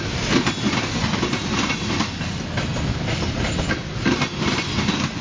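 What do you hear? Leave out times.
Freight train of covered hopper cars rolling past: a loud, steady rumble with wheels clicking and clacking over rail joints.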